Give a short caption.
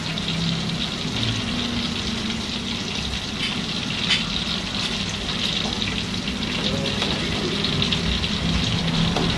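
Tofu frying in hot oil in a wok, a steady sizzle.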